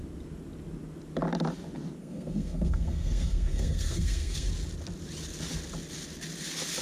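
Clear plastic bag crinkling and rustling as a freshly caught bigfin reef squid is bagged, over a low rumble of wind on the microphone. There is a short louder thump about a second in.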